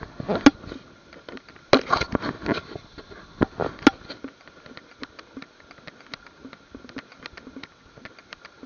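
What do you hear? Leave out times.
Footsteps and rustling of someone walking a dirt and grass trail, heard close on the camera's microphone.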